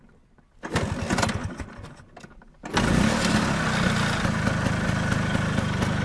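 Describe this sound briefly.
A scooter being kick-started: two short bursts as the engine turns over without catching.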